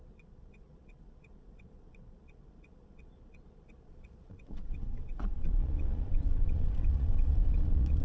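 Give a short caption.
Low, steady rumble of a car on the move, heard from inside the cabin.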